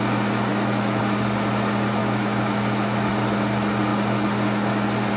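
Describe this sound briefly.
Electric quartz heater's fan motor running steadily, with a low hum over a rush of air, while the heater lies on its back with its tip-over safety switch bypassed.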